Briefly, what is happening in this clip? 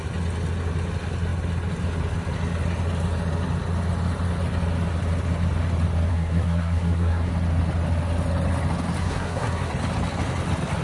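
Kubota DC-105X combine harvester's diesel engine running steadily under load as it cuts rice, its drone growing louder as the machine comes close.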